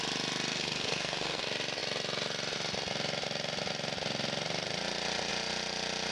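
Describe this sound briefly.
Petrol engine of a Honda-powered Shanks roller lawn mower running steadily while cutting grass.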